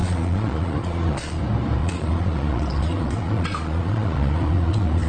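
Eggs tapped open with a spoon and their shells pulled apart over a bowl: a few short, sharp cracks and the wet slip of egg falling in. Under it a steady low rumble runs throughout and is the loudest thing.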